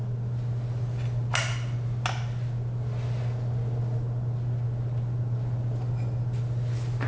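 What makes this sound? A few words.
metal parts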